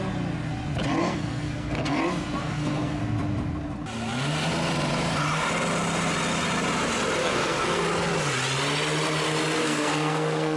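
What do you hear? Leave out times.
Car engines revving hard during burnouts. First a Peugeot 206 revs in short repeated blips.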